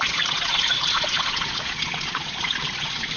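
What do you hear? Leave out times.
Small forest stream trickling and splashing steadily.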